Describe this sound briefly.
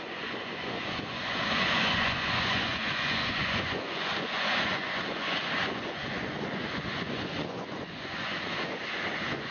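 Emirates Boeing 777-300ER's GE90 turbofan engines running as the airliner taxis past.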